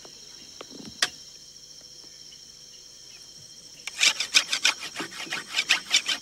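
Steady high insect chirring with a few faint clicks. From about four seconds in comes a rapid, irregular run of loud clicks and scrapes.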